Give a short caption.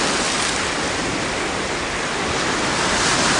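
Small waves of a calm sea washing up on a pebble beach: a steady rush of surf that eases a little and swells again.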